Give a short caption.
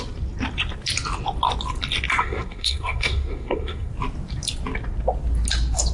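Close-miked chewing and biting of butter-garlic prawns, a steady run of short, sharp wet clicks and crackles in the mouth.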